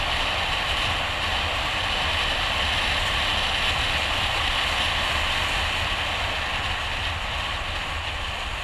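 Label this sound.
wind noise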